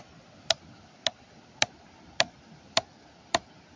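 Axe chopping a log for firewood: sharp, evenly spaced strikes, eight of them at a little under two a second.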